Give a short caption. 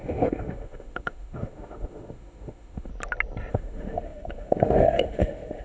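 Water heard through a camera held underwater in a river: irregular muffled gurgling and rushing.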